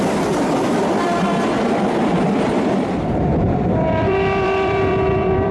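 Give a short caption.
A Keihan 8000-series train rushes past at speed with loud wheel and air noise.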